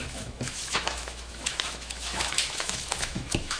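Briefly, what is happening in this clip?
Paper sheets and manila folders handled close to a table microphone: pages rustling and flipping, with irregular thunks and knocks as folders and pens are set down on the table, over a steady low hum.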